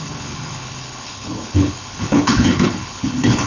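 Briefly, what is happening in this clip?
Kitchen clatter of dishes, pots and metal utensils: a run of knocks and clinks.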